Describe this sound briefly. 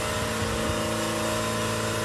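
Steady hum of a running machine, holding several fixed tones.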